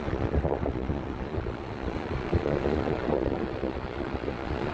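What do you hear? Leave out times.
Baltic Sea surf breaking steadily on the beach and over the wooden groynes, with wind buffeting the microphone.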